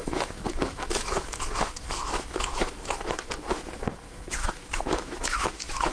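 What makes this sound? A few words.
ice chewing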